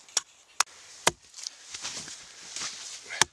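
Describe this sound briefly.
An axe chopping into a log.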